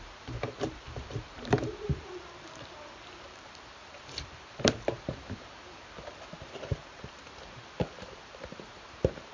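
Glitter slime being handled and pulled out of a clear plastic bowl: scattered sharp clicks and knocks of slime and plastic, the loudest about one and a half seconds in and again about four and a half seconds in.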